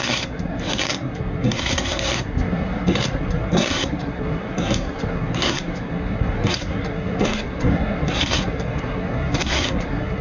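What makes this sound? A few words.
arc welder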